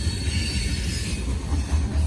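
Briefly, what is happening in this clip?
Freight cars of a mixed manifest train rolling past: a steady low rumble of steel wheels on rail, with thin high-pitched wheel squeal from the curve and scattered clicks as the wheels pass over rail joints.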